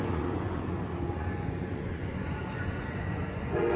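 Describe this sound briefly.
An Amtrak Capitol Corridor train led by an SC-44 Charger locomotive arriving past the platform.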